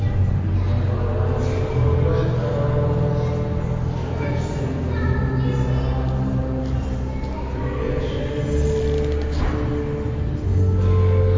people celebrating mass on sunday. strange choir singing softly...
Tallinn, Estonia, 17 April 2011, ~14:00